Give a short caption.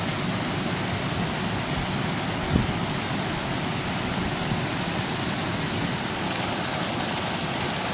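River water pouring over a weir and rushing through the mill race beside it.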